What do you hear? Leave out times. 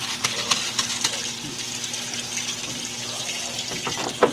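Water rushing steadily into a Samsung automatic washing machine as it fills, with a faint steady hum and a few light knocks. This is a fill test to see whether the water now cuts off at its level, the machine's fault having been water that kept filling without stopping.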